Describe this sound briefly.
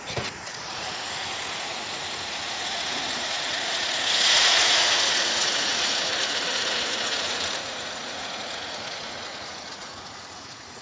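A soft sizzling hiss from the wet paper towel sealed under an upturned glass over a tea light.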